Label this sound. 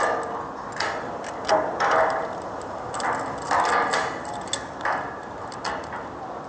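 clicking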